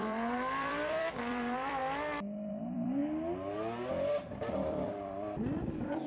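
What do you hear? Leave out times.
Supercar engines accelerating hard.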